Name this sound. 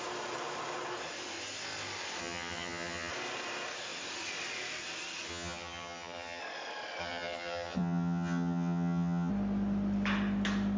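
chop saw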